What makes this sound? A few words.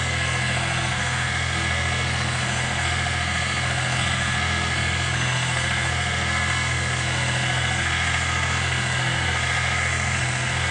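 truck engine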